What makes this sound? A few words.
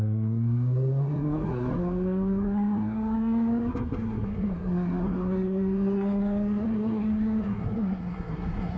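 car engine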